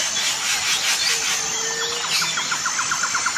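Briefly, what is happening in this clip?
Birdsong ambience.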